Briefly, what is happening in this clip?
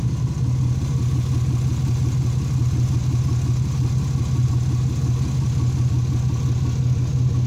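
2004 Pontiac Grand Am's 3.4-litre 3400 pushrod V6 idling steadily, a low even hum with no revving.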